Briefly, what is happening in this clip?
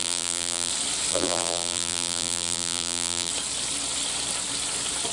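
Chicken pieces sizzling as they brown in hot oil and butter in a frying pan, while more raw pieces are laid in with tongs: a steady frying hiss.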